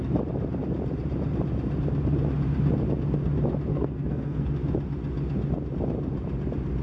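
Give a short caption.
An engine running steadily, a low droning hum with a fast even throb, alongside the splash of the harbour water.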